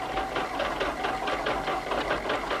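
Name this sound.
tractor engine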